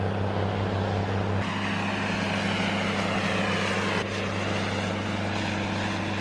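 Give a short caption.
Six-cylinder Cummins diesel engines of Rite 606 and 404 articulated tractors running steadily under load as they pull cultivators, a low, even drone.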